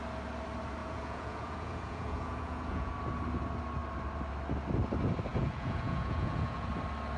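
Heavy truck engine idling steadily, with a steady high whine running alongside the low hum.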